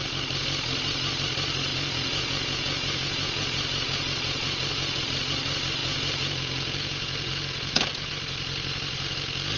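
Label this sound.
motorcycle engine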